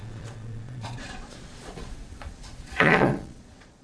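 A low steady hum that cuts off about a second in, a few faint scattered clicks, then one loud knock about three seconds in.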